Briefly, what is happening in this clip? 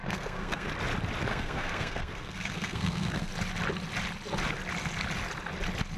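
Kiteboard planing across choppy water, heard from a camera mounted on the board: wind buffeting the microphone and repeated slaps of the board on the chop.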